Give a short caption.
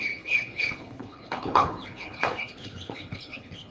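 Young chickens and ducklings feeding from a metal tray of chopped tomatoes: many quick beak taps and clicks on the tray and wet dabbling, with scattered short peeping chirps.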